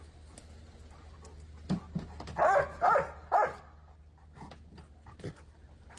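A dog barking three times in quick succession, about two and a half seconds in.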